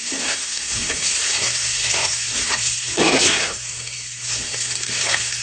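Spatula stirring and scraping a thick flour-and-paste mixture of soybean, potato and banana in a kadai over heat, with one louder scrape about three seconds in. The mixture is being cooked down until it thickens into a dough.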